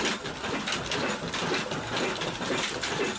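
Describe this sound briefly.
Old diesel engine running steadily and driving belt-and-shaft machinery for a flour mill, with a loud, fast, even mechanical clatter.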